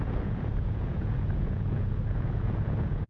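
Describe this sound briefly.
Small fishing boat running across the water.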